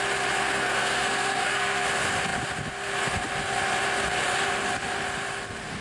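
Marine travel lift's engine and hydraulics running steadily with a whine, mixed with wind noise on the microphone. The whine fades out about four and a half seconds in.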